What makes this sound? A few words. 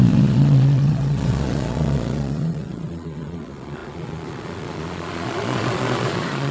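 vehicle engine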